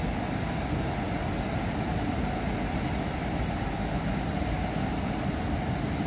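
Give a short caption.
Steady rumble and hum of a PKP EN57 electric multiple unit running.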